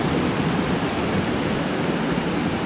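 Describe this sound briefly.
Fast mountain creek rushing over a rocky bed in whitewater, a steady loud rush of water.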